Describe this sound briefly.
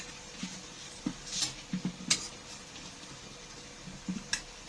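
Steel slotted spoon knocking and scraping against a black iron kadai as stuffed bitter gourds are turned in it: irregular clinks.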